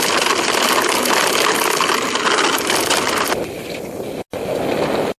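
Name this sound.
wind noise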